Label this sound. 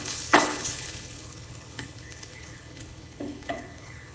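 frying pan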